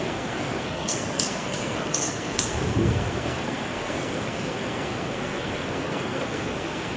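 Steady hiss of room noise, with a few faint short clicks and a dull low thump about three seconds in.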